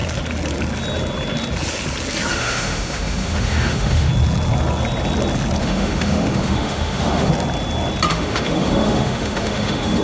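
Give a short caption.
Spicy fish soup with tofu and duck blood bubbling at a boil in a cast-iron wok as it cooks down to thicken, stirred with a spatula.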